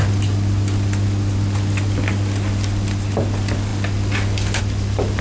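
Australian magpie's claws tapping on wooden floorboards as it walks, a scatter of light, irregular clicks, over a steady low hum.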